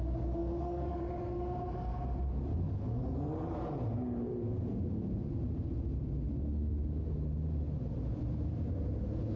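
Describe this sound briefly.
A slow convoy of sports cars, Nissan GT-R R35s among them, driving past with engines running at low speed, their revs rising and falling several times.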